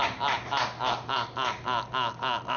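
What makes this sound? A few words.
laughter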